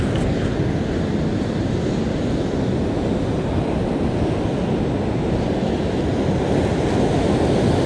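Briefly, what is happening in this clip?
Wind rumbling on the microphone over ocean surf.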